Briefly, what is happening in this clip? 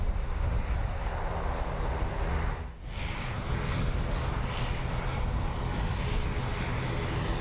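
Boeing 737-800's twin jet engines running loud, with heavy wind buffeting the microphone.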